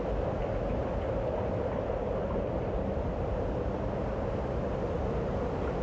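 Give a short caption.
A steady rumbling noise, with no speech or beat in it.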